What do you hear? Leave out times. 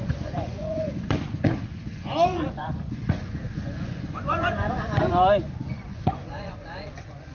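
A ball being struck again and again during a rally over a net: about eight sharp smacks at irregular intervals.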